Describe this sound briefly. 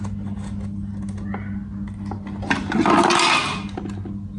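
Handling noise from unboxing a mini RC helicopter.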